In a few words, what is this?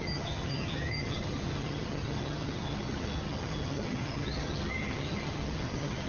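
bird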